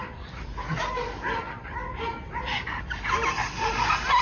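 Two excited pit bulls yipping and whining in quick, repeated short cries, with a louder, rougher burst of sound near the end.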